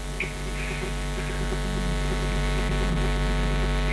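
Steady electrical mains hum with a buzz of many overtones, slowly growing louder.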